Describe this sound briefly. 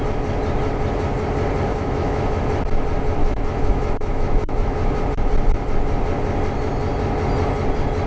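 Diesel-electric freight locomotive engine idling with a steady, even note.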